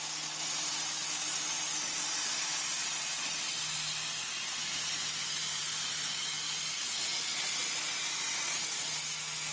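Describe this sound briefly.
CNC plasma cutter torch cutting 10 mm mild steel: the plasma arc gives a loud, steady hiss, with a faint steady hum underneath.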